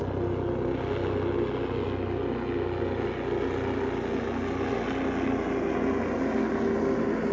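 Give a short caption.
Steady engine drone with several held humming tones, unbroken throughout.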